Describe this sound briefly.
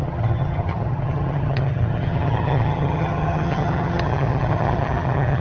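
Car engines running close by in slow street traffic.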